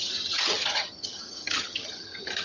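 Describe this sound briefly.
Scissors cutting through newspaper in a run of irregular crisp snips, with the paper rustling as it is turned and held.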